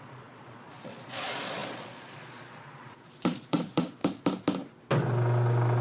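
A short rush of noise, then six quick knocks about four a second, and then an electric rice-grinding mill switches on and runs with a steady low hum, ready to grind rice into flour for dough.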